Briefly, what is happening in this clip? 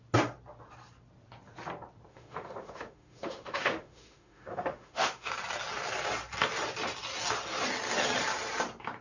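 A sheet of paper being folded and crumpled by hand: irregular bursts of crinkling and rustling.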